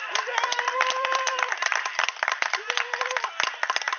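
Several people clapping irregularly, with drawn-out shouted calls from voices over the claps.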